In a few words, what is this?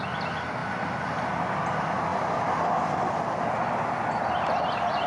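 songbird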